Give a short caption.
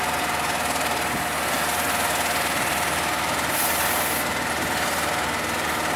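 Diesel truck engine running steadily to drive a truck-mounted hydraulic loader crane lifting a concrete block, with a steady whine over the engine.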